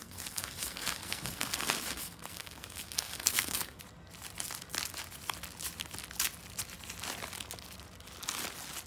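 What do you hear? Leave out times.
Brown kraft-paper mailing envelope being torn open and crumpled by hand: an irregular rustling and crinkling of stiff paper.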